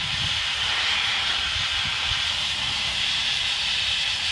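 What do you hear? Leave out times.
Gas cutting torch hissing steadily as it burns through steel anchor chain, with irregular low rumbles underneath.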